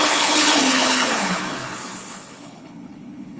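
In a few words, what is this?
blender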